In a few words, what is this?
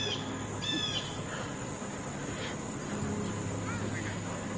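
bird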